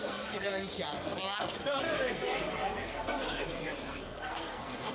Ascolto il tuo cuore, città. I listen to your heart, city. Chapter LXXXV - Night walk round 11 p.m. but Bibe Ron is closed in the days of COVID19 Soundwalk
"Night walk round 11 p.m. but Bibe Ron is closed in the days of COVID19" Soundwalk"
Chapter CLXXIII of Ascolto il tuo cuore, città. I listen to your heart, city
Wednesday, May 19th, 2021. The first night of new disposition for curfew at 11 p.m. in the movida district of San Salvario, Turin. Walk is the same as about one year ago (go to n.85-Night walk et Bibe Ron) but this night Bibe Ron is closed. About one year and two months after emergency disposition due to the epidemic of COVID19.
Start at 10:25 p.m. end at 11:02 p.m. duration of recording 37’09”
As binaural recording is suggested headphones listening.
The entire path is associated with a synchronized GPS track recorded in the (kmz, kml, gpx) files downloadable here:
similar to 85-Night walk et Bibe Ron